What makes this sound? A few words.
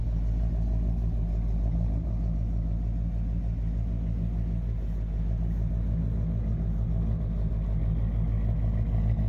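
car engine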